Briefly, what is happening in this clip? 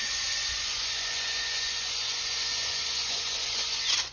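Small handheld rotary power tool running steadily against a bare engine block, a hissing whir with a thin steady whine.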